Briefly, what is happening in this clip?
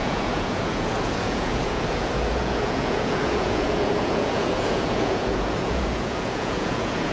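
Steady railway station platform noise: an even, continuous rumble and hiss with no single event standing out and no train passing.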